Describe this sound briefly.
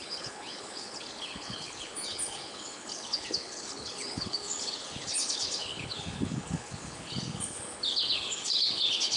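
Several songbirds singing at once, many short overlapping phrases and trills with no pause.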